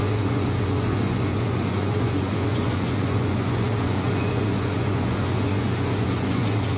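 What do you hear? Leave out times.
Wirtgen W 150 CF cold milling machine working under load as its milling drum cuts asphalt: the diesel engine runs with a strong, steady low hum under a dense, even grinding noise.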